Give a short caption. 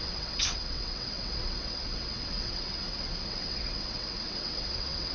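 Insects droning steadily on one high note.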